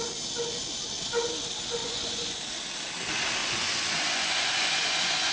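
Steam locomotive letting off steam in a steady hiss that swells louder and brighter about three seconds in.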